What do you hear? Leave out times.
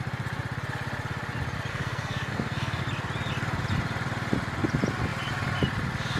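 Motorcycle engine running steadily while riding along a rural road.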